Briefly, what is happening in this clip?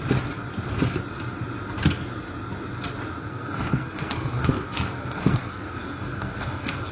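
Scamorza cheese rubbed against a metal box grater on a plastic cutting board.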